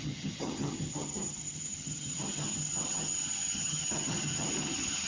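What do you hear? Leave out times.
South Western Railway electric multiple unit passing at speed: wheels rumbling and clattering over the rails.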